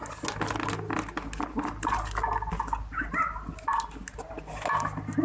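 Plastic-wrapped cardboard parcel being torn open and handled: an irregular run of rustles, rips and taps over a steady low hum.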